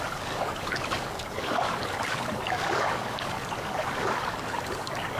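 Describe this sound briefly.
Calm sea water lapping and splashing irregularly against shoreline rocks.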